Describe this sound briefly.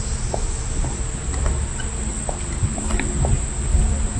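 Footsteps going down steps, irregular sharp taps, over a steady high chirring of insects and a low rumble of wind on the microphone.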